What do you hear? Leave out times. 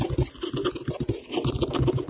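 Ballpoint pen scratching on grid paper, faint and in short irregular strokes as block capital letters are written.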